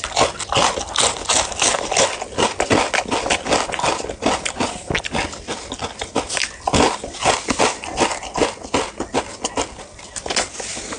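A person eating ice cream close to the microphone: a dense, irregular run of crunchy bites and wet mouth clicks, with one sharper click about ten seconds in.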